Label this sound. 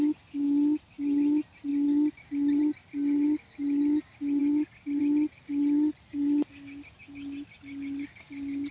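quail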